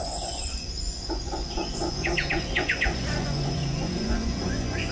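Tropical forest ambience: a steady high insect whine, with a run of quick downward-sliding chirps about two seconds in and a lower rapid pulsing chorus beneath.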